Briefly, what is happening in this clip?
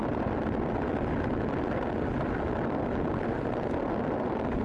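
Steady rushing wind buffeting the microphone from riding in the open back of a moving pickup taxi, with the vehicle's running noise underneath.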